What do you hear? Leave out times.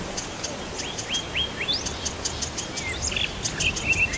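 Birds calling over a low steady background rumble: trains of rapid high chirps and short gliding whistled calls.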